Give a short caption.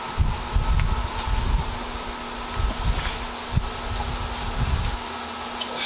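Steady mechanical hum with a faint constant whine, like an electric fan running.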